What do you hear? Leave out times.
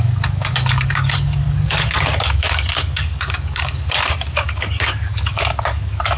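Plastic packaging crinkling and crackling in the hands as it is torn open: a run of irregular sharp crackles.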